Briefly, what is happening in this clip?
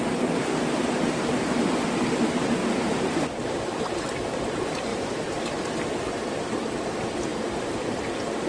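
Steady rushing of flowing water.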